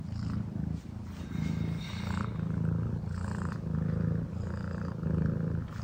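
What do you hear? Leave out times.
A domestic cat purring close up, a steady low pulsing rumble, with soft rustling over it.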